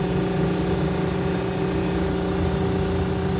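Small electric motor of a scale model boat, running off a power supply on a test run and spinning its propeller in open air: a steady, even hum.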